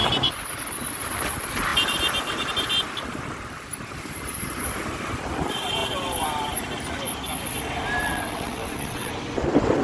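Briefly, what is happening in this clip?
City traffic heard from a moving car.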